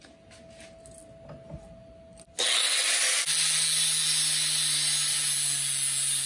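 Angle grinder with a cutoff wheel cutting through knife handle pins. It starts suddenly just under two and a half seconds in and runs on as a loud, steady hiss over the motor's hum. A few faint clicks come before it.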